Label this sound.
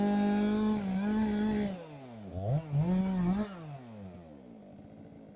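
chainsaw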